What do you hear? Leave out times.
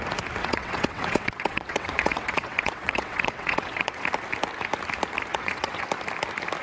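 Concert audience applauding, many hands clapping steadily.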